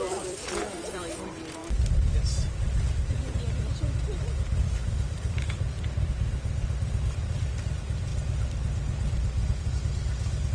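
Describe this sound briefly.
Wind buffeting the microphone outdoors.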